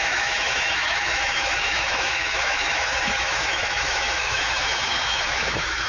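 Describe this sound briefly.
DeWalt cordless drill running steadily at low speed, spinning a wool polishing pad against a plastic headlight lens coated in polishing compound. A steady whirring hiss with a faint motor whine starts at once and does not change.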